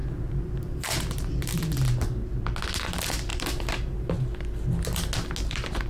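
Crinkling and tearing of an iPhone 12 Pro Max box's wrapping being pulled off by hand close to the microphone, in several short crackly bursts with small clicks between them.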